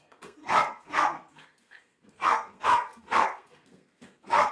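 Jack Russell terrier barking at a balloon in play: six barks in quick runs, two, then three, then one.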